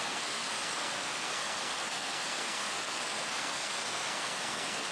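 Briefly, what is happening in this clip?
Waterfall pouring onto rocks: a steady, even rush of falling water, more hiss than rumble.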